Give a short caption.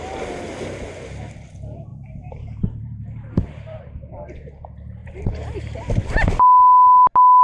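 Surf surging and splashing up a sand beach.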